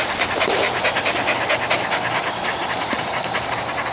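Young border collie panting close by, with a few light clicks scattered through.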